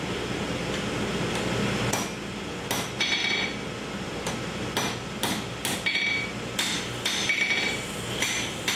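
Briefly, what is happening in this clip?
A ball-peen hammer striking a red-hot steel knife blank on an anvil as it is forged. The blows come in quick runs with short pauses, over a steady noise.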